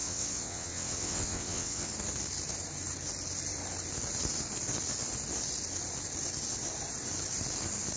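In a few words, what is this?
bale wrapper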